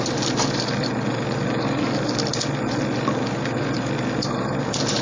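Small, sharp clicks of rough opal pieces tapping against one another and against fingernails as they are picked up and handled, in a few short clusters, over a faint steady hum.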